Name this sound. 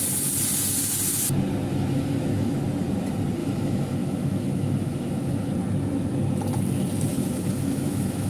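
frying food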